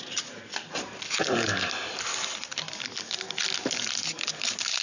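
Foil wrapper of a Bowman Platinum baseball card pack crinkling and tearing as it is ripped open by hand, with light clicks of cards being handled. The crinkling is loudest near the end.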